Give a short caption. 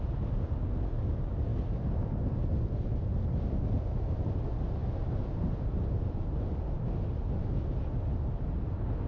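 Car driving on city streets: steady low rumble of road and wind noise.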